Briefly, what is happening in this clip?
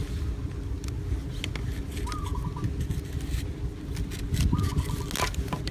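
Small clicks and rustles of a rubber band being stretched and wound around a blue PVC pipe joint.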